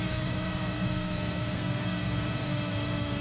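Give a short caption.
Cirrus SR22's six-cylinder engine and propeller at idle in the cockpit, a steady drone whose pitch slowly falls as the airplane slows on landing, over a constant electrical hiss and whine.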